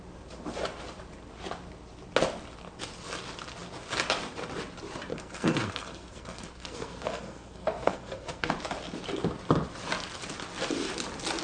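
Plastic and foam packing wrap being cut with scissors and torn and pulled apart by hand: irregular crinkling and rustling with sharp tearing sounds.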